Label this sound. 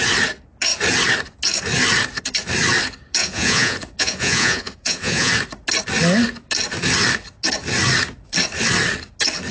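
file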